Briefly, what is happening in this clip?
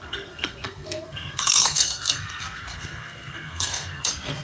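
Crispy fried chicken skin being bitten and chewed.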